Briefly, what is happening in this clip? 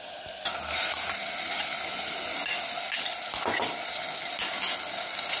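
Raw mutton liver pieces hitting hot oil and fried onions in an aluminium pressure cooker.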